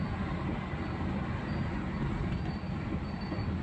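Steady road and engine rumble heard from inside the cabin of a vehicle driving at speed on a highway.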